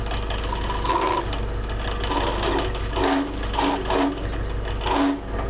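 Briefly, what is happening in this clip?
Belt-driven drill press motor running steadily while a countersink bit chamfers holes in thin sheet steel. Several short bursts of chatter as the bit is fed into the metal, which the owner puts down to the drill running too fast for the bit.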